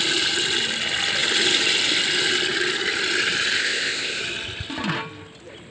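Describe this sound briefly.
Dry rice grains poured from a bowl into an aluminium pot of water.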